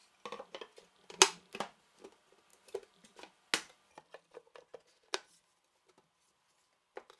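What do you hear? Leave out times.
Chisel paring a plywood edge: light scraping with small ticks.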